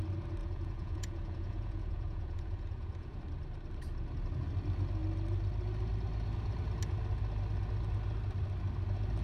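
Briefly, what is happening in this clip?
Isuzu Erga city bus heard from inside while driving: the diesel engine and drivetrain rumble low and steady.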